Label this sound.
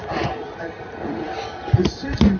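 rustling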